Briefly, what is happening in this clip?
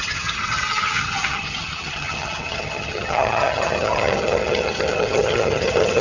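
Hot water being poured from a pot into a cloth coffee strainer, with brewed coffee trickling through into the pot below.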